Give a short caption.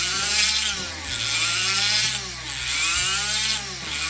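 Small handheld rotary tool drilling out the rivet on the base of a die-cast Hot Wheels car, the step that opens the body from the chassis.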